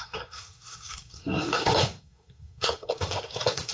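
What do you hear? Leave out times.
Vegetable being pushed back and forth over a plastic mandoline slicer's blade insert with a hand-guard holder.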